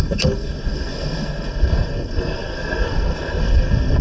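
Wind noise on the microphone of a camera mounted at the base of a fishing rod, with one sharp click about half a second in.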